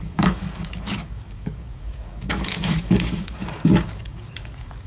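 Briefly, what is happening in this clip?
Yellow butter slime being stretched, folded and pressed by hand, giving a string of small sharp pops and clicks.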